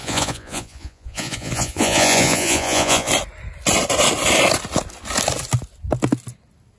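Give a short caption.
Coarse, granular snow crunching and crackling as the mouth of a plastic water bottle is pushed and scooped through it to fill the bottle with snow.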